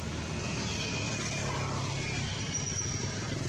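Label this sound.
engine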